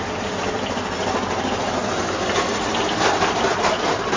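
Hot oil sizzling and crackling as batter fries in a wok and is stirred with chopsticks, the crackle growing denser about halfway in.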